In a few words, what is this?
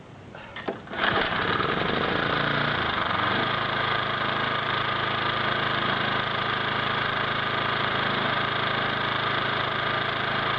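dethatcher engine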